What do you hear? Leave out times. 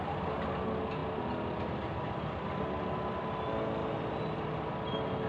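Heavy diesel machinery running steadily, a dense drone with a few held whining tones.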